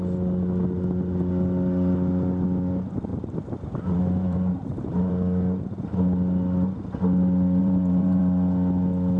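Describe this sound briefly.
Deep ship's whistle of the P&O cruise ship Aurora sounding.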